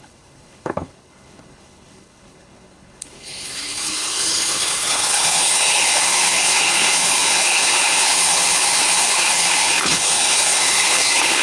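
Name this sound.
rotary tool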